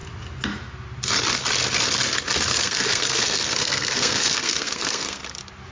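Thin plastic bag crinkling and rustling for about four seconds as cotton balls are pulled out of it, after a couple of light knocks near the start.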